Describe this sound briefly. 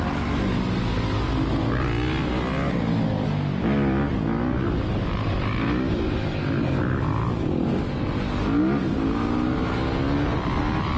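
Dirt bike engine revving hard while riding, heard from the bike itself, its pitch climbing again and again through the gears, with other dirt bikes and a quad running alongside.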